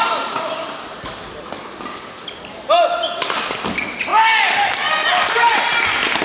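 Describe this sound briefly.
Court shoes squeaking on a sports-hall floor as badminton players move, over and over, with sharp shuttlecock hits and voices in the hall.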